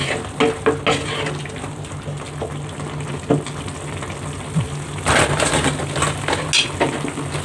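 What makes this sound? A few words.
frying pan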